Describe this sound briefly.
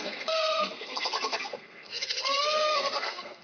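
Goats bleating, several loud, quavering calls one after another.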